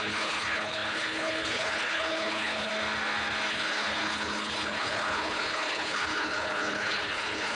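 A small hovercraft's engine running hard, a loud steady drone whose pitch shifts slightly a few times.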